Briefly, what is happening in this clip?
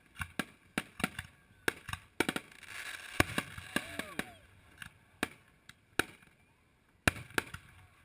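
Aerial fireworks display: shells bursting in rapid, irregular succession, dozens of sharp bangs through the whole stretch.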